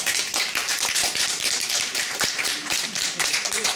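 Audience applause that starts suddenly, many people clapping at once, right as a solo piano performance ends.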